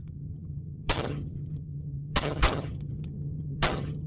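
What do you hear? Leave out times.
Semi-automatic AR-15 rifle in .223 Wylde with a 16-inch barrel, firing sharp single shots.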